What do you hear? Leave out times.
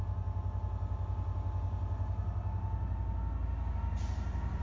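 Class 67 diesel locomotive's EMD V12 two-stroke engine idling.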